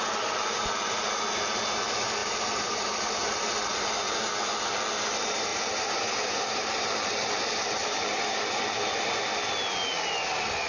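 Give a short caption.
3D-printed side channel (regenerative) blower, belt-driven by a small motor, running at speed with a loud airy rush and a high whine.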